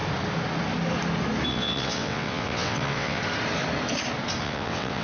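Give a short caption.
Steady background hum of street traffic and a busy eatery, with a few sharp clicks scattered through it.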